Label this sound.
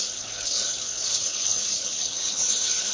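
angle grinder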